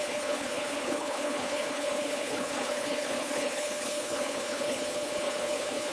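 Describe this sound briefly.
Automatic package cross-cut saw cutting through a stacked package of sawn timber, a loud steady machine noise with a constant hum.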